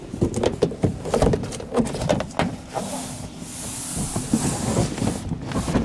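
Cardboard and cloth window covers being handled and pressed back into place against a van window: scattered light knocks and clicks, with a longer rubbing rustle in the middle.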